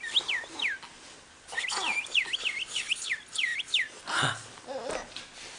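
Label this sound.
baby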